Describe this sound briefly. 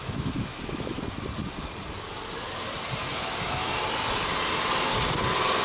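Subaru Forester's flat-four boxer engine idling with the hood open.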